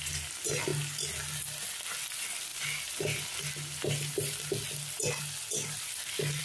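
Sliced onions sizzling in hot oil in a metal kadai while a spatula stirs them, scraping against the pan in quick irregular strokes.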